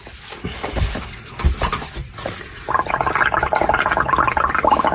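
Air blown through a plastic straw into a tub of soapy paint mix, bubbling in a loud, rapid gurgle from about three seconds in. Before that, light handling noises.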